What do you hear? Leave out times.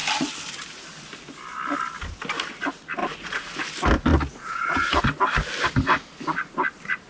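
Wooden knocks and clatter as a cleated plank ramp is set against a wooden duck house.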